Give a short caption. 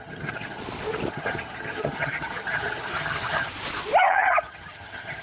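Beagles baying while running a rabbit's scent trail.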